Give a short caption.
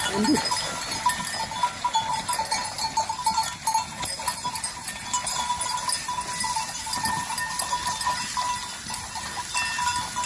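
A herd of desi goats moving past in a crowd.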